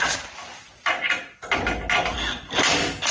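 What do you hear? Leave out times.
DeWalt cordless impact wrench hammering on a bolt of a snowplow's cutting edge.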